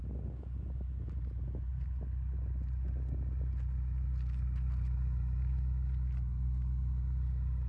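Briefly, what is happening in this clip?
2016 BMW M6 Gran Coupe's twin-turbo V8 exhaust.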